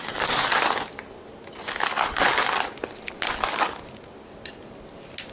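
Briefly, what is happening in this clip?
Crinkling and rustling as dry craft materials are handled on a tabletop, in three stretches.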